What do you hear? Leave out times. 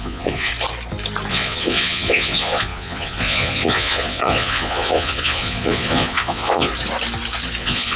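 Sliced spiny gourd and onions sizzling in a hot frying pan while a spatula stirs them, scraping against the pan.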